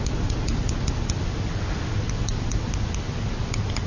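Metal knitting needles clicking lightly against each other in short runs of about five clicks a second, with a pause of about a second near the middle.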